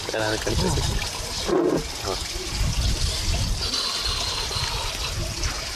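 A sharp click as a small screw-top jar lid is twisted open, then a steady low rumble of wind on the microphone with two short bursts of voice.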